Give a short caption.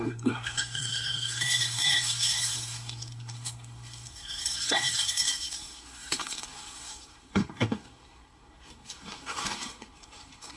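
Potting mix being scooped, poured and stirred by hand in a makeshift bowl: scattered clinks and knocks with several short rustling pours.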